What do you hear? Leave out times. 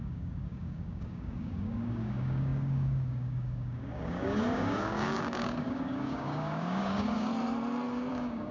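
Audi R8 engine revving hard as the car accelerates away, its pitch rising again and again through several gear changes.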